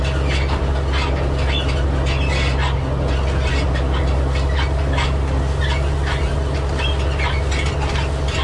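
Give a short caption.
New Idea side-delivery bar rake working through hay, its spring-tined reel and drive giving a constant run of metal squeaks, clicks and rattles. Under it, the steady drone of the Farmall 806's six-cylinder diesel towing it.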